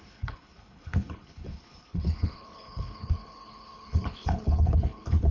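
Irregular dull low thuds and a few sharp clicks from mouse and keyboard handling at a computer desk, bunched about one and a half seconds in and again near the end, with a faint steady hum in between.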